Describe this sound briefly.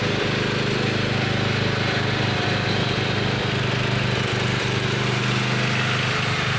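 Riding lawn mower's engine running steadily as the mower drives across the lawn.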